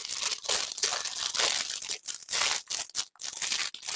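Clear plastic packaging crinkling as it is handled, in uneven bursts with short pauses.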